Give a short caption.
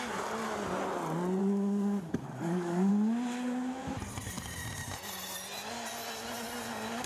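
Rally cars driven flat out on a snow-covered stage, one after another, engines climbing in pitch and dropping sharply at each gear change.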